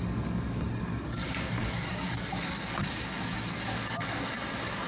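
Bathroom sink faucet turned on about a second in, water then running steadily from the tap into the basin and down the drain, testing the freshly tightened drain connection for leaks.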